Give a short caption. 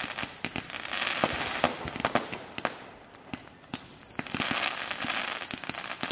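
Fireworks display: sharp bangs in quick succession over dense crackling, with many short whistles that drop slightly in pitch, coming in waves with a few brief lulls.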